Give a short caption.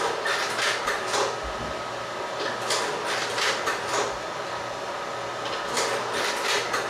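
1956 Bell & Howell Robomatic slide projector changing slides automatically in reverse.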